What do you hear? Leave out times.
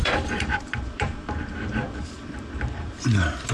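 Irregular knocks, clunks and scrapes of hand and tool work inside a sheet-metal air handler cabinet, around its ECM blower motor.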